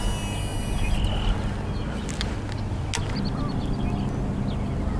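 Baitcasting reel's spool whirring with a high whine for about a second as a vibrating jig is cast. About three seconds in there is a single sharp click, typical of the reel being engaged to start the retrieve.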